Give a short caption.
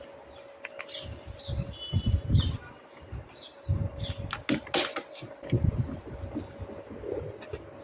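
Grey squirrel handling and chewing peanuts in their shells close by, with irregular crunches and knocks. Small birds chirp briefly now and then over a faint steady hum.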